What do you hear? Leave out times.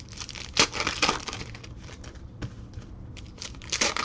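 Foil trading-card packs being torn open one after another.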